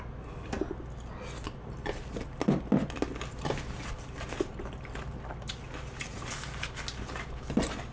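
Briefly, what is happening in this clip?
Close-up chewing and crunching of fresh salad vegetables.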